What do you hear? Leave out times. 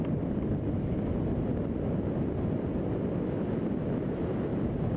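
Wind buffeting an action camera's microphone during a fast bicycle descent: a loud, steady, low rush with no breaks.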